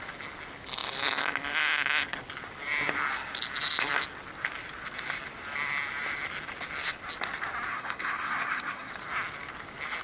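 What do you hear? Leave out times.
Plastic bags and a thin plastic bottle crinkling and crackling as gloved hands handle them, with scattered sharp clicks.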